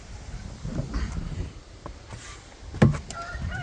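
A rooster crowing: one long call that starts just after a sharp knock about three seconds in.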